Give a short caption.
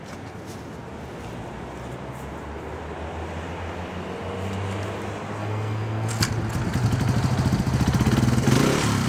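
Yamaha 225DR three-wheeler's two-stroke single-cylinder engine, just pull-started cold on choke.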